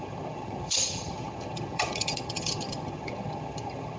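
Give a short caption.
Sharp metallic clanks of a hand tool on metal while a seized exhaust manifold stud is worked out of a Ford 351 Windsor cylinder head.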